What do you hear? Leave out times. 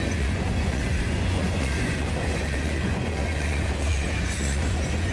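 Freight cars of a Florida East Coast Railway train rolling past close by: a loud, steady rumble of steel wheels on rail, with a faint wavering high squeal over it.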